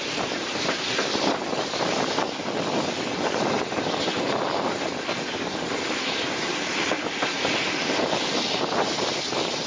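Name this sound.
steam train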